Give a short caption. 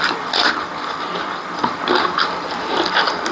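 Close-miked chewing and wet lip-smacking of a person eating rice and beef tripe by hand, an irregular run of small clicks and smacks.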